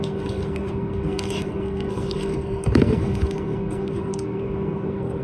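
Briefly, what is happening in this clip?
Small taps and crinkles of gingerbread-house kit pieces and their plastic wrapping being handled on a table.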